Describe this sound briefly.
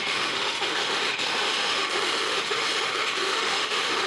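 Truck-mounted borewell drilling rig running, its engine a steady low hum throughout.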